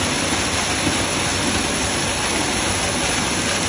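Steady, loud rush of flowing water, an even hiss with no rhythm that cuts off suddenly near the end.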